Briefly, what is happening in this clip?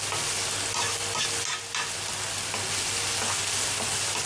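Chopped onion sizzling in lamb tail fat and a little corn oil in a nonstick pan, stirred with a wooden spoon that scrapes and taps the pan many times.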